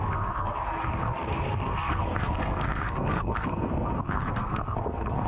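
Inside a Samsung DW80R9950US WaterWall dishwasher during a wash cycle: water spraying and splashing irregularly against the racks and walls over the steady low hum of the wash pump.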